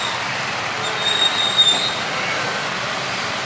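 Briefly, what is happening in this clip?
Twin-turboprop ATR airliner's engines at takeoff power through the takeoff roll and liftoff: a steady, even roar.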